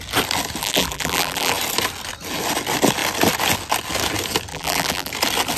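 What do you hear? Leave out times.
A kitchen knife cutting into a raw head of white cabbage, the crisp leaves crunching and crackling as the core is carved out.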